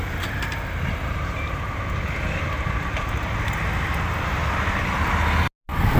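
Road traffic noise from motorcycles and cars coming along the road, a steady rumble growing slowly louder. After a sudden cut about five and a half seconds in, loud wind noise on the microphone of a phone carried on a moving bicycle.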